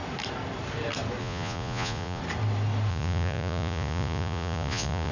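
A few faint, sharp clicks at irregular intervals as glossy trading cards are flicked through by hand, each card slid off the front of the stack, over a low steady hum.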